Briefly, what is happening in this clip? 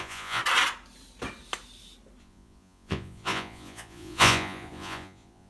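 An oven door being opened and a metal baking sheet of treats pushed onto the oven rack: a few knocks and clatters.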